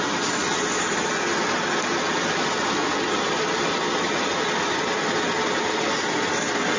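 Airway Sanitizor Mark V canister vacuum cleaner running steadily, its power nozzle on carpet.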